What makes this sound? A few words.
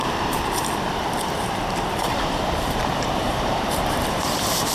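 footsteps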